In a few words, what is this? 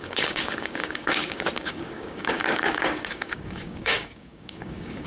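foil wrapper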